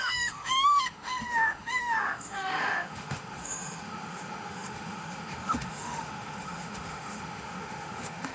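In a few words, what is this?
dog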